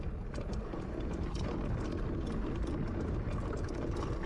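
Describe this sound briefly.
Mountain bike rolling over rock.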